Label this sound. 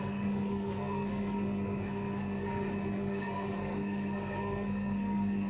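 pressure washer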